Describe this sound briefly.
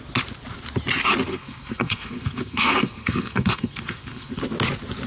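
A plastic spoon stirring tuna filling in a plastic bowl: irregular clicks and knocks of the spoon against the bowl, with short scraping strokes between them.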